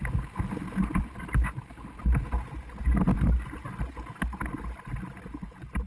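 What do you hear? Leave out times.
River water rushing and splashing around a wooden dory's hull as it runs rough water, with wind rumbling on the microphone.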